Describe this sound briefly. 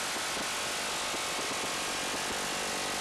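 GAU-17/A six-barrel 7.62 mm minigun firing from a UH-1Y Huey's cabin door in three bursts.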